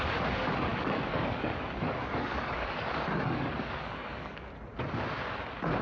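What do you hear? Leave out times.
Large fireworks display: a dense, continuous crackle of shells bursting, swelling and fading in waves.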